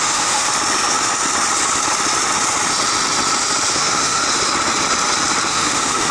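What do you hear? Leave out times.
Band saw running steadily, its blade cutting curved chair-leg blanks out of wood: a constant machine whine with the hiss of the cut.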